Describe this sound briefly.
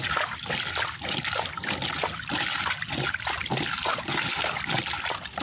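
Water splashed over and over onto a plastic toy dump truck's raised bed to rinse the sand off, running off and splashing into shallow water, in uneven surges.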